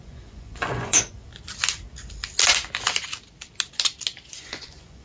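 Plastic wrapping crinkling and crackling in short bursts as a stylus is unwrapped and handled, with a few small clicks. The loudest crackle comes about two seconds in.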